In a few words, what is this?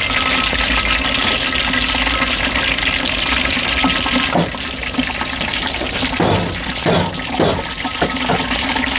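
frying food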